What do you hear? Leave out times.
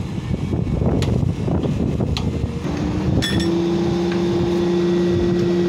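Heavy diesel machinery running at a road construction site.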